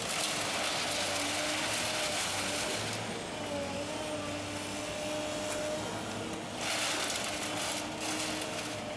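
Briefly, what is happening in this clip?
Hydraulic grab of a scrap-handling machine working a skip of small appliances and scrap.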